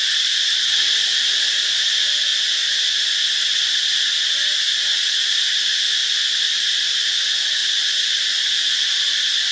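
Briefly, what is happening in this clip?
Cicadas singing in a loud, continuous high-pitched buzz that holds steady without a break.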